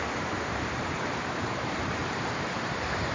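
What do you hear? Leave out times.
Surf on a flat sandy beach.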